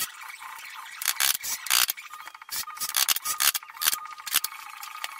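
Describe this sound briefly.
Bench chisel pared by hand into wood while cutting a bowtie key mortise: irregular short cracks and scrapes as the blade cuts and chips break away.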